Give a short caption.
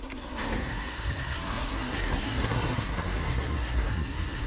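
Wind buffeting the camera microphone and knobby tyres rumbling over a loose dirt trail as a Trek Session downhill mountain bike rolls down it.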